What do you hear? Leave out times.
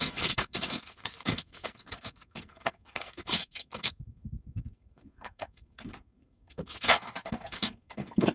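Metal cutlery and kitchen items clinking and clattering as they are handled and set into a plastic dish rack.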